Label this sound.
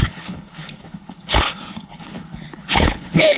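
dog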